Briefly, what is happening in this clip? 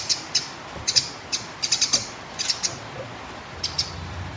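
Eurasian tree sparrow giving long, rapid runs of sharp chirps in several bouts: the chattering fighting call of an agitated male.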